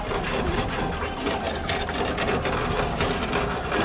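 Kart with a 600 cc Suzuki motorcycle engine rolling over brick paving: a steady, rough rattling from the tyres and chassis on the pavers, with the engine running at low revs underneath.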